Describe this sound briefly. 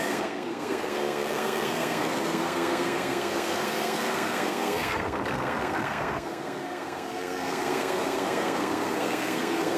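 Several motorcycle engines running hard as the bikes circle the vertical wooden wall of a well-of-death drum, a steady, loud engine din.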